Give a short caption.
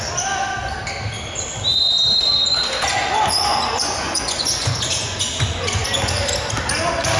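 A high school basketball game in a gym: the ball bounces on the hardwood while the crowd talks in a large echoing hall.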